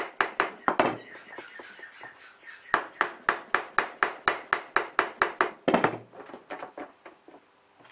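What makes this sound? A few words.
mallet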